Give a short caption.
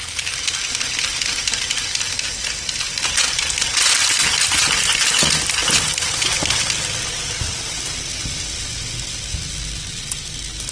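Glass marbles fired in rapid succession from a Gatling Hades B-Daman toy launcher, clicking and clattering as they hit and roll across a hard tiled floor.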